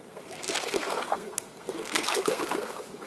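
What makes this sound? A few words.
waves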